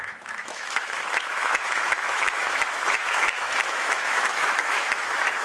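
Audience applauding: many hands clapping together, starting suddenly, building over the first second and then holding steady.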